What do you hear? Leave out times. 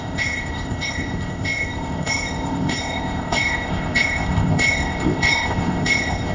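EMD SW1500 diesel switcher's 12-cylinder engine running as it approaches, the rumble growing steadily louder.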